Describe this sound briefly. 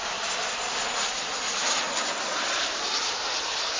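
Boeing 737-300 jet landing: its CFM56-3 turbofan engines whine as it passes low overhead.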